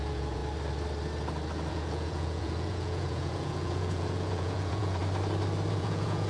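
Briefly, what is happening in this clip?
Dodge M37 truck's flathead straight-six engine pulling under hard acceleration, heard from inside the cab, its note slowly climbing.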